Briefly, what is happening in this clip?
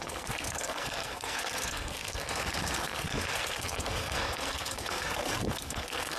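Mountain bike riding uphill over loose gravel and stones: the tyres crunch and crackle on the stones with a dense run of small clicks and rattles from the bike.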